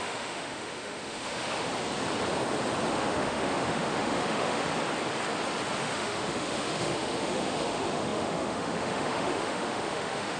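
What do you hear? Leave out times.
Ocean surf.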